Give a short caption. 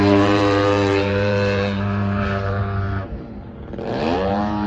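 Radio-controlled model airplane's motor and propeller droning overhead.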